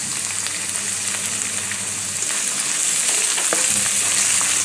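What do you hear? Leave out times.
Chopped vegetables (cauliflower, carrots, peas, capsicum) sizzling in hot oil in a pan.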